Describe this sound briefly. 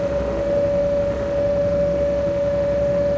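The twin inboard engines of a 50 ft trawler yacht running under way.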